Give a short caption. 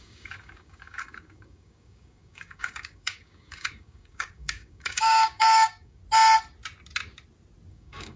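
Light clicks and taps of a diecast metal toy police SUV being handled, its small doors and parts snapping open and shut.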